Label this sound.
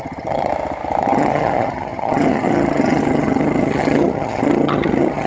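motorcycle engine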